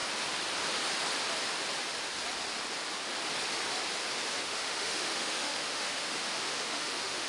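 Rapids of a man-made white water course rushing steadily.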